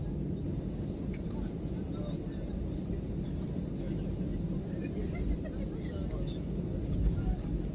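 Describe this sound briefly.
Airliner cabin noise during taxi: a steady low rumble from the jet engines at taxi power and the aircraft rolling along the taxiway.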